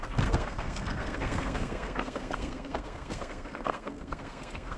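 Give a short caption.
Mountain bike ridden over a rough rocky singletrack: tyres crunching on loose stones and the bike rattling, with frequent sharp knocks as it rolls over rocks.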